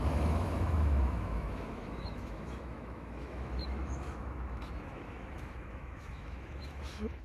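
Two cars, a Skoda Fabia hatchback and a sedan, driving past close by, loudest about half a second in and fading as they move off down the road.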